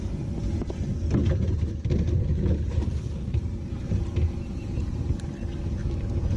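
Wind rumbling on the microphone, with scattered handling knocks and splashes as bass are lifted out of a bass boat's open, water-filled livewell.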